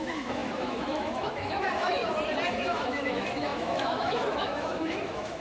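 Many people talking at once: a steady babble of overlapping voices, with no single speaker standing out.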